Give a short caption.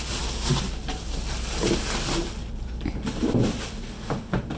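Clear plastic wrap crinkling and rustling as it is pulled off a tweed guitar case, with a few knocks of the case being handled on a wooden table.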